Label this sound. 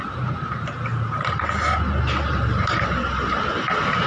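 plastic model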